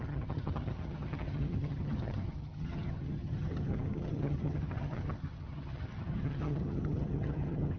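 Wind buffeting the microphone of a camera on a mountain bike riding down a trail, with the rumble of the tyres over the ground and small clicks and rattles from the bike.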